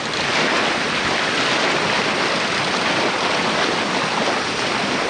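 Ocean surf washing steadily, an even rushing noise without breaks.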